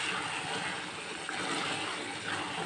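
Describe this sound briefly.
Potato and green-onion curry sizzling and bubbling on high heat in a pot while a spatula stirs it; a steady hiss that swells a little now and then.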